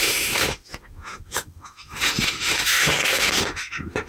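Paper rustling as the pages of a picture book are turned and handled: a short rustle at the start, then a longer one about two seconds in, with a few light taps between.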